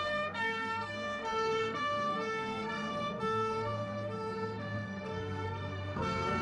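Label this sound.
fire engine siren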